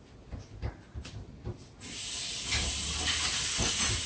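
A few faint clicks, then about two seconds in a steady hiss starts suddenly and keeps on.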